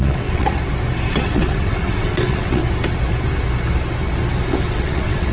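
A dull thump just after the start, then a few sparse, sharp clicks and ticks as a hand screwdriver fits and turns the small screws of a light-switch wall plate.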